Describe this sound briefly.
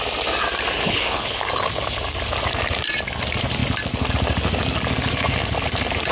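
Sweet potato pieces bubbling as they simmer in a thick liquid in an aluminium pot, stirred with a steel ladle that clinks against the pot a few times.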